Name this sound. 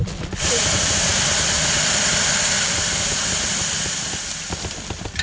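balloon burner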